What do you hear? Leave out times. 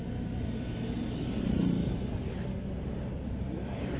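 Steady low rumble of a car driving, engine and tyre noise.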